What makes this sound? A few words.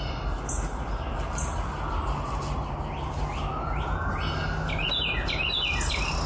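car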